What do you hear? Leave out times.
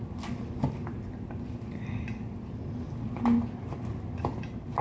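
Metal spoon and chopsticks knocking and scraping against stainless steel bowls while bibimbap is mixed and noodles are lifted. A handful of sharp clinks.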